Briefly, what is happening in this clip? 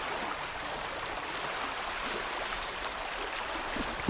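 A small stream running, a steady rush of water, with a few faint knocks.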